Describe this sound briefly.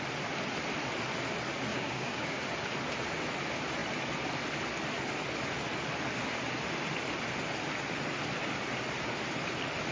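Steady rushing of flowing water, an even unbroken hiss with no distinct splashes standing out.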